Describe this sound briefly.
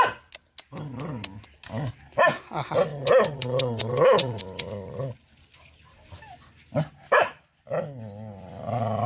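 Mother dog barking repeatedly at a person near her puppies, defensive barking.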